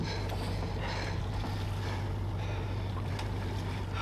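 A boat's outboard motor idling with a steady low hum, and a couple of faint knocks.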